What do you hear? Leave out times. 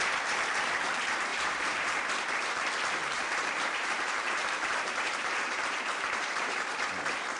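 Audience of dinner guests applauding: a short hush.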